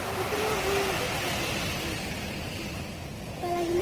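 Ocean surf washing steadily onto a sand beach, with faint voices under it, one rising near the end.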